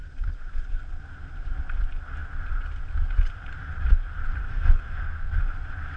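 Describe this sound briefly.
Wind buffeting a helmet-mounted camera's microphone, with the rumble and rattle of a mountain bike ridden fast over a dirt forest trail.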